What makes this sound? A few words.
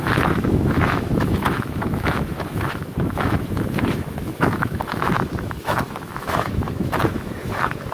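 footsteps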